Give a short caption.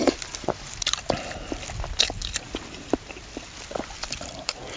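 A person chewing and crunching crisp cucumber salad close to the microphone: many irregular short crunches and wet mouth clicks.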